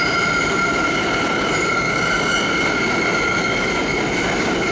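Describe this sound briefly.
New York City Subway 7 train passing with loud rumble, its wheels squealing in several steady high tones.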